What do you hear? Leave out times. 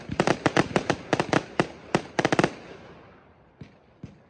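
Fireworks going off in rapid strings of sharp bangs from launches and bursting shells, in three volleys.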